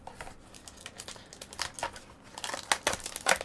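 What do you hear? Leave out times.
Plastic shrink wrap crinkling and tearing as a Panini Pantheon football card box is unwrapped and opened by hand, with irregular sharp crackles and rustles of the wrap and cardboard.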